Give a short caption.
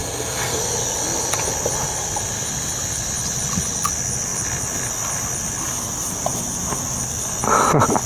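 Steady, high-pitched insect chorus.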